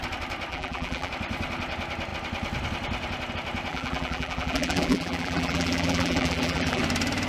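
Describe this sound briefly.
Small gasoline engine of a Snowdog tracked snow machine running at low speed.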